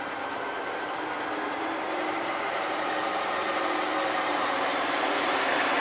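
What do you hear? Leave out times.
Homebuilt wooden 1:16 remote-control Maus tank with a Heng Long 5.3 system, running: the unit's simulated tank engine sound mixed with the whine of its drive gearing and the clatter of its tracks on concrete.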